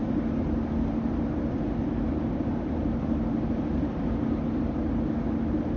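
Steady drone of a river cargo vessel's diesel engines: a constant low hum with a deeper rumble beneath it.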